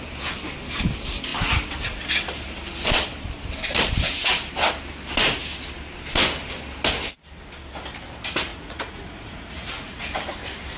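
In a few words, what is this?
partition cover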